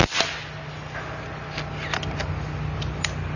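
A single shot from a low-powered .22 PCP air rifle, the Reximex Throne Gen2, a short sharp pop about a third of half a second in. It is followed by several light clicks and a tick as the rifle is reloaded from a pellet tin.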